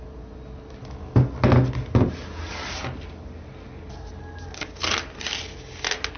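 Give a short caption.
Unboxing handling noise.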